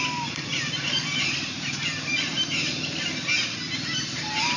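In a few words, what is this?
birds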